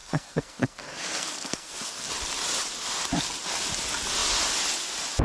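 Four quick thumps, then a steady hiss of dry leaves and brush rustling under a mountain bike's tyres. A little before the end, loud wind buffeting on the microphone cuts in abruptly and drowns it out.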